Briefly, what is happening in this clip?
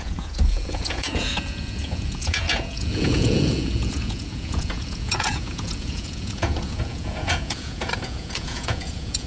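Food sizzling in a hot pan.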